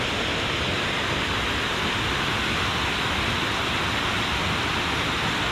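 Steady rush of falling water from Jog Falls, the Sharavati River dropping into its gorge: an even, unbroken hiss with no changes.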